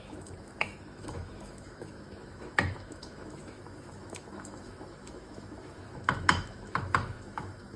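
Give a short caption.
Wooden spatula stirring a thick beef and potato stew in a wok.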